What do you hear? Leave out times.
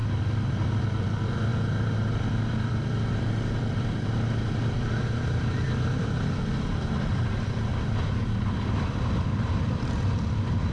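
Motorcycle ridden along a road, heard from on the bike itself: its engine runs steadily at cruising speed with road noise and passing traffic.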